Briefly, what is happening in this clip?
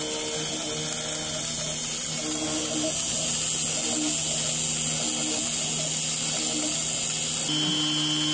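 Small BLDC-motor-driven, belt-driven DIY milling spindle running and engraving a copper-clad circuit board: a steady whine.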